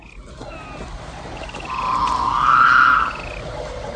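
Swamp ambience of frog-like calls: short, high, rapidly pulsed trills recurring every second or so, and a louder, longer, lower call that swells from about two seconds in and breaks off after about three seconds.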